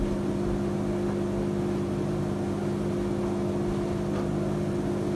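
Microwave oven running with a steady hum while it cooks pasta.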